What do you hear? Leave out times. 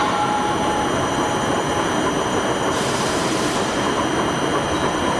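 Ryazan deep hole borer's headstock running with its spindle and large chuck turning: a steady machine whir with high steady tones.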